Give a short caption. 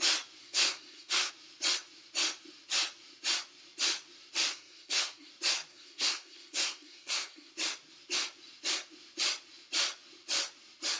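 A man doing breath of fire (kapalabhati).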